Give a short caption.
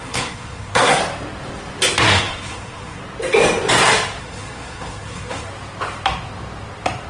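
Kitchen clatter.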